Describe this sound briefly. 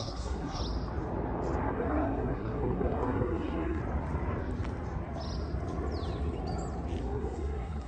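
Outdoor city-park ambience: a steady low rumble of distant traffic with a faint murmur of voices, and short high chirps now and then.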